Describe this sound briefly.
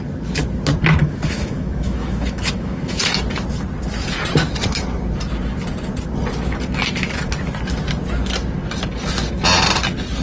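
Paper banknotes being folded and pushed into the pockets of a leather wallet.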